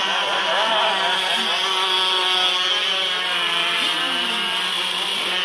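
Several radio-controlled model powerboats racing, their small high-revving engines whining together, with pitches sliding up and down as the boats turn and pass.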